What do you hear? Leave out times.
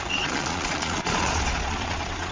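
Truck engine of a homemade dual-tyred dump truck running steadily as the truck moves off slowly, with a few short high squeaks and a couple of brief dips in the engine sound.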